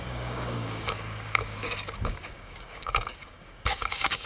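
Yamaha WR250F dirt bike's single-cylinder four-stroke engine running at low revs, then cutting off about halfway through. After it come scattered clicks and knocks, bunched together near the end.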